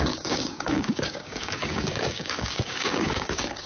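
Clear plastic shrink-wrap being torn and peeled off a metal steelbook disc case, crinkling and crackling in quick sharp bursts.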